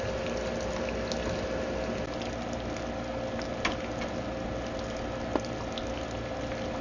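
Steady machine hum holding one constant tone over a wash of noise, with two small sharp clicks partway through.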